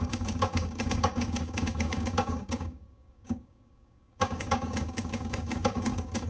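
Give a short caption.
1960s Hermes 3000 manual typewriter being typed on: two quick runs of keystroke clacks with a short pause between them and a single clack in the pause. The machine is still dirty and its action a little sticky.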